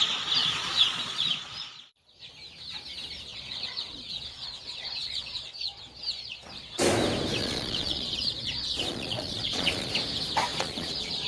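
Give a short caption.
A brooder full of day-old chicks peeping all together, a dense chorus of short high-pitched peeps.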